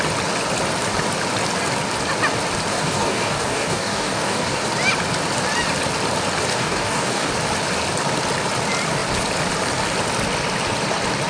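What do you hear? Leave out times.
Shallow rocky river rushing over and around boulders: a steady, even rush of water.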